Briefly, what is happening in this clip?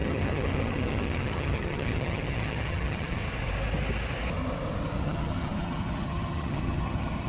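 Diesel engines of a backhoe loader and trucks running steadily.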